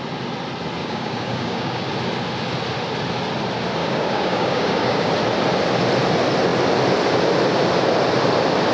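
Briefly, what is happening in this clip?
Locomotive-hauled passenger train running across a steel truss railway bridge.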